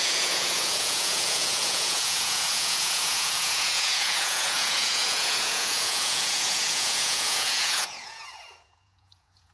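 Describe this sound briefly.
Pressure washer jet spraying onto a car bonnet, a loud steady hiss of water on the paint as a spray-on sealant coating is rinsed off.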